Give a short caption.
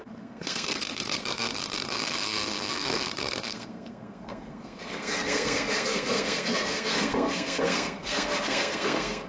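MIG (wire-feed) welder laying a round of tack and stitch welds on a steel dash panel.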